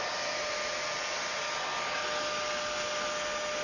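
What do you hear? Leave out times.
Parlux 3500 hair dryer running steadily: a constant rush of air with a steady motor whine.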